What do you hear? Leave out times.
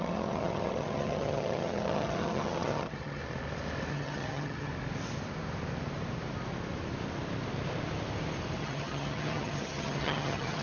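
Hino 500 diesel cargo truck's engine labouring up a bend and pulling away, its pitch rising and falling through the gears.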